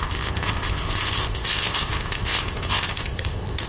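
Plastic sleeve and paper packet crinkling as they are handled and unwrapped, an irregular run of crackles.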